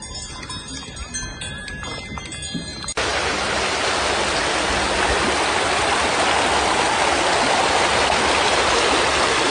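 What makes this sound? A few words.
stream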